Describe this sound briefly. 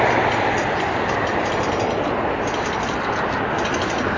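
A road vehicle passing.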